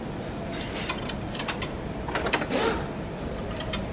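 Light clicks and rattles of small metal fittings and a thin tube being worked loose from the oil separator tank cover of a screw air compressor, with a louder cluster of clicks about two and a half seconds in, over a steady low background noise.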